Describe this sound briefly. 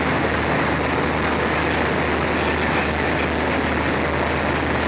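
Diesel locomotive engine idling close by: a steady, loud running sound with a constant low hum beneath an even wash of engine noise.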